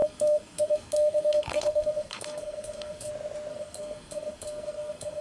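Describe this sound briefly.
CW (Morse code) sidetone from an Elecraft K3 transceiver: a single steady tone keyed on and off in dots and dashes as the operator sends by hand.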